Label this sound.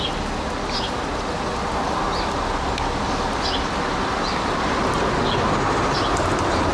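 bird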